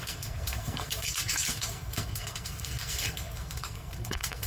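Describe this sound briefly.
Firewood crackling inside a wood-burning stove: irregular sharp snaps and pops over a low steady rumble.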